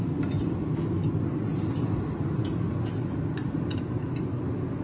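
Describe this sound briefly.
Steady low rumble of a restaurant's ventilation.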